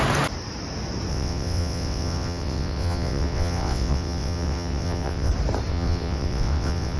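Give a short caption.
Steady rain falling.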